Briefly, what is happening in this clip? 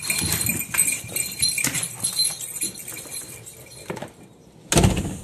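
Dogs scrabbling and moving about excitedly, with claws clicking and collar tags jingling.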